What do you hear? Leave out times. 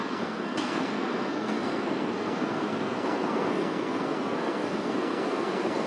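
R160A-1 subway train entering the station.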